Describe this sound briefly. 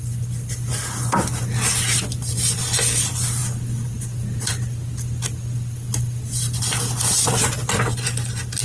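Paper pages of a picture book being turned, rustling in short swishes with a few sharp paper snaps, over a steady low hum.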